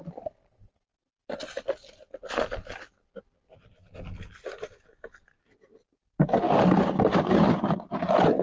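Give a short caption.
Wood ash being scooped into a plastic bucket and tipped out onto the ground, heard as short, separate bursts of scraping and rustling.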